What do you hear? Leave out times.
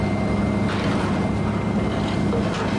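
Demolition excavator's diesel engine running steadily with a low hum and a steady high whine.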